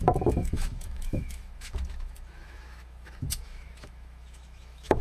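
Handling noise of a camera being set up and a person settling in front of it: scattered clicks, knocks and rustling, with a louder cluster of knocks about four and a half seconds in.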